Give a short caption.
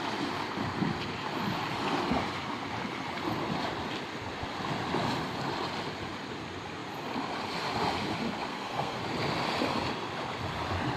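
Steady rush of a flowing river over a shallow bed.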